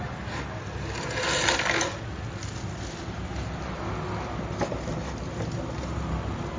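A bundle of oil-soaked bamboo incense sticks rustling and clattering as it is drawn out of the dipping container and laid on the drying rack, loudest in a brief rustle about a second in, with a single click a few seconds later. A low steady hum runs underneath.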